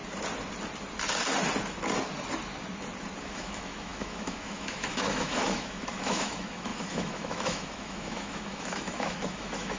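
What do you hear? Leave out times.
A foil-lined polyester thermal delivery bag being handled: the fabric and foil lining rustle and crinkle, with scattered knocks as stiff PP boards are fitted inside.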